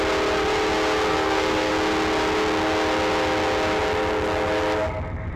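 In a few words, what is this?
train horn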